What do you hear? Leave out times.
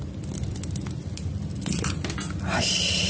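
Handheld lighter being struck several times, each strike a sharp click.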